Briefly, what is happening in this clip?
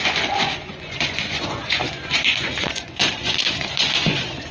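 A long parcel of paper, tape and bubble-wrap packaging being slit and torn open with a knife: irregular crinkling with many sharp crackles and snaps.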